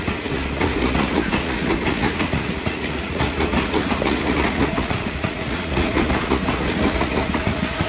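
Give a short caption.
Passenger coaches of an express train rolling past on the next track, their wheels clattering over the rail joints in a steady rhythmic clickety-clack as the train gathers speed.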